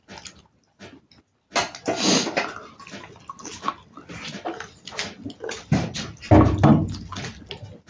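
Close-up eating sounds: wet chewing and lip smacks, with longer slurping noises about one and a half seconds in and louder ones about five and a half seconds in.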